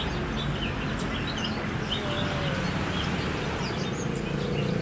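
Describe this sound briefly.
Steady low rumble of road traffic.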